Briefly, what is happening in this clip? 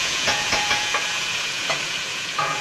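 Hot ghee with fried onions sizzling as the tadka (baghar) is poured from a ladle onto thin moong dal khichdi.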